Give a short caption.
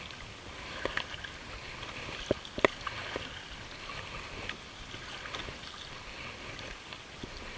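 Water lapping and sloshing against a plastic kayak hull, with low wind rumble on the microphone. A few sharp knocks stand out.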